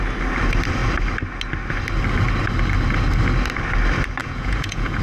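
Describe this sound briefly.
Motorcycle riding on a wet road: the engine and tyre-on-wet-tarmac noise run steadily, broken by frequent sharp clicks and rattles.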